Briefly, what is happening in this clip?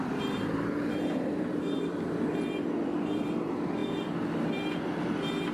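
JCB 3DX backhoe loader's diesel engine running and revving as it works.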